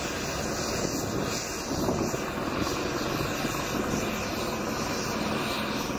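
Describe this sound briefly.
Airbus H125 (AS350 Ecureuil) helicopter, main rotor and single turbine running as it flies and hovers: a steady rotor and engine noise with no sharp events.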